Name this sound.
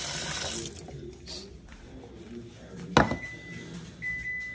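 water tap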